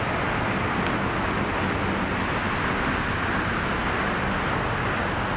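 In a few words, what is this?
road traffic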